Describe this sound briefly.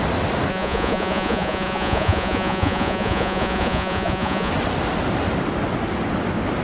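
Steady rushing of a broad waterfall and rapids pouring over rock, one continuous wash of water noise.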